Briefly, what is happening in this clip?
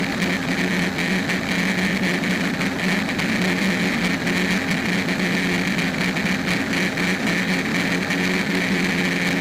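Aquacraft SV27 RC speedboat's brushless electric motor and two-blade propeller running at speed, heard from a camera mounted on the hull: a steady low hum under a high whine, with water noise.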